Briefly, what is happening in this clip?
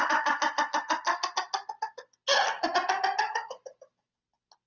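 A woman laughing heartily on the exhale as a laughter exercise.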